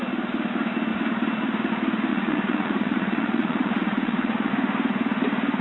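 Ride-on miniature railway locomotive with diesel-outline bodywork, hauling passenger carriages along the track, with a steady, rapidly pulsing drive drone that grows a little louder about two and a half seconds in as it draws level. The onlooker takes it for a battery-electric loco rather than a diesel.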